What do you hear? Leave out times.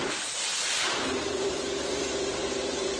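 Suzuki GSX-R racing motorcycle engine revved on a rear paddock stand: a few short throttle blips.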